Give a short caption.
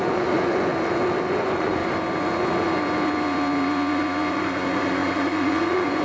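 Onboard sound of a radio-control plane's brushless electric motor and propeller in flight: a steady drone whose pitch wavers up and down with the throttle, over a constant higher whine.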